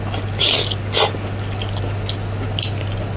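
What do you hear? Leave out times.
A person biting and chewing smoked pork leg meat off the bone, with short, irregular, wet chewing and crunching sounds. A steady low hum runs underneath.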